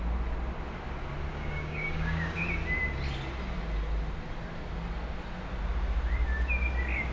Pl. du Chanoine Philippe Ravary, Toulouse, France - Airplaine
just a quiet place ?
Captation : ZOOMH6
France métropolitaine, France, 18 April, 16:30